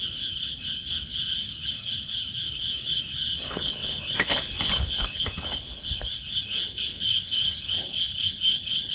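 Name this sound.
insects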